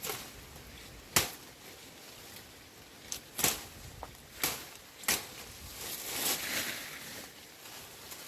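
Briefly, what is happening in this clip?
Long-bladed pruning knife chopping into the woody stems of a tea bush: about nine sharp strikes, irregularly spaced, as the bush is pruned back.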